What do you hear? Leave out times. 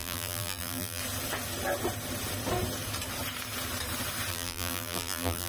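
Beef and onion stir-frying in a hot wok with the sauce in: a steady sizzle and hiss, with a few light scrapes of the metal spatula against the wok.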